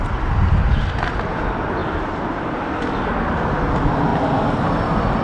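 Steady outdoor road traffic noise from passing vehicles, with a low rumble.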